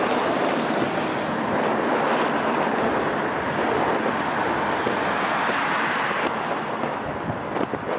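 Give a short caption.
Strong crosswind buffeting the microphone: a loud, steady rushing noise that swells and eases slightly with the gusts.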